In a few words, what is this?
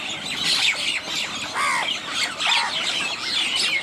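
bird flock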